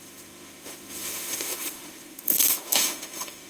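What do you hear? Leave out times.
Foam squishy toys handled and set into a plastic bowl.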